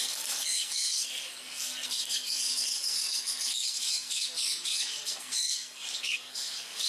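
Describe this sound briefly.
A flock of caged budgerigars chattering and squawking together: a dense, continuous warble of short chirps and squawks.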